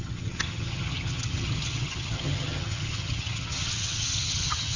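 Red rock cod fillets frying in bubbling fat in a cast-iron skillet over a wood fire: a steady sizzle with a few small pops, growing louder near the end. A steady low hum runs underneath.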